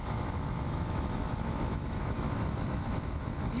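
Wind rushing and buffeting over a helmet-mounted camera while a Yamaha XT250's air-cooled single-cylinder engine runs steadily at cruising speed.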